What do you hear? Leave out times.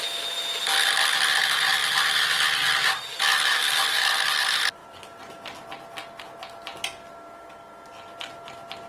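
Belt grinder running with a steel pommel pressed against the belt. After a cut come a series of short grinding strokes and a steady high whine from a handheld rotary tool with a burr shaping the steel wolf-head pommel.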